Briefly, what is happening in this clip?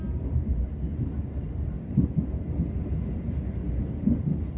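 Passenger train running along the track, heard from inside a carriage: a steady rumble with occasional clacks of the wheels over rail joints.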